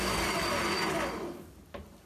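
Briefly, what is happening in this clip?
Metal lathe running steadily with its four-jaw chuck spinning.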